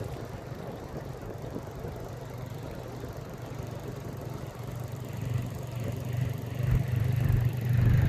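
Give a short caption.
15 hp Hidea outboard motor running steadily, a low even drone, with the boat under way.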